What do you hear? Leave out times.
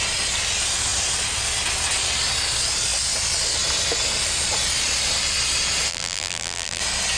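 Aerosol can of brake cleaner spraying onto a drum brake assembly with a steady loud hiss.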